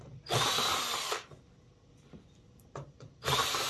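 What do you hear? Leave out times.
A small steel hammer tapping again and again on a cast wood-and-epoxy resin blank and its casting form, to knock the blank loose. It is preceded by rough scraping and tearing as the form's strip is pulled open at its seam.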